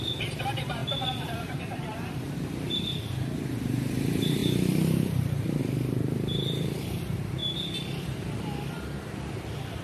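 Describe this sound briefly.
Large diesel tour buses idling with a steady low rumble, amid street traffic and people talking.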